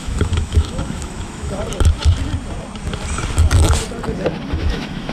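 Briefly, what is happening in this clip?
Irregular low thumps and sharp knocks from someone walking and moving about with a body-worn camera on a dirt path, with faint voices in the background.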